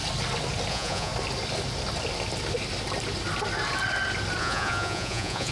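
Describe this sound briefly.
Chickens calling in the background.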